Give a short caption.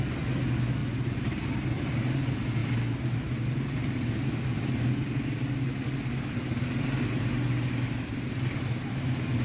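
ATV engine running under way, a steady loud drone.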